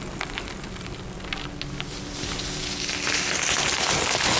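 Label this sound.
leaves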